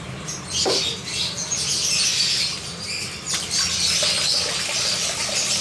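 A 40-day-old Persian kitten giving thin, high squeaky mews while being lathered and washed, over wet rubbing and splashing of soapy fur. The sharpest cry comes about a second in and is the loudest sound.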